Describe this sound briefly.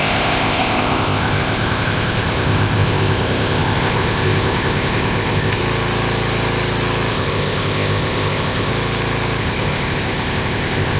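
Riding lawn mower engine running steadily, spewing white smoke; the owner says it runs only a couple of minutes before acting as if it is out of gas and dying.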